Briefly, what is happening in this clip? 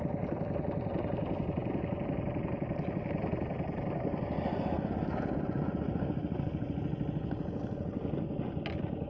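A small engine drones steadily, slowly fading as it moves away.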